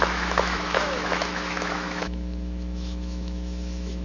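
Audience applauding, a haze of many separate claps, cut off abruptly about two seconds in, leaving a steady electrical hum.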